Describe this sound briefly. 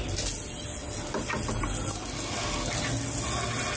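Water running from a garden hose, spraying and splashing over aquarium tubes and fittings being rinsed and onto wet concrete, steady throughout.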